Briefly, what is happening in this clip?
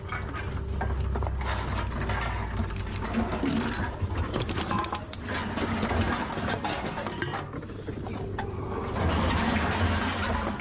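TOMRA reverse vending machine running with a steady hum as cans and plastic bottles are pushed into its intake.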